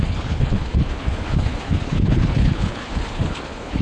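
Wind buffeting the camera's microphone, a low rumble that comes and goes in uneven gusts.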